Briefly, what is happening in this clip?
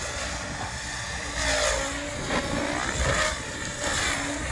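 Radio-controlled model helicopter in flight: a steady whine from its rotors and motor as it climbs away.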